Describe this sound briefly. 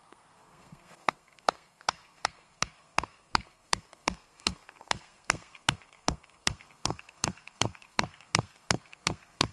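Wooden tent stake being hammered into the ground.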